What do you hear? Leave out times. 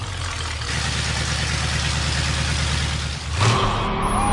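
Hot rod engine with a row of stacked carburettors running, a rapid low exhaust beat.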